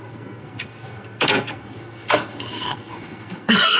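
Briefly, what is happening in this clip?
A person coughing in short bursts over a low steady hum.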